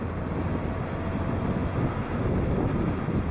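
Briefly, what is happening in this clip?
Honda Gold Wing motorcycle on the move.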